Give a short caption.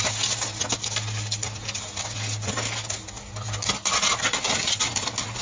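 Hard clear-plastic CD jewel cases being handled and worked apart by hand: irregular sharp clicks, snaps and rustling of plastic.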